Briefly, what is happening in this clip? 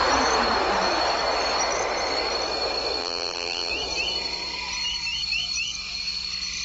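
Jungle ambience recording with frogs calling in quick, repeated chirps over a steady high whine.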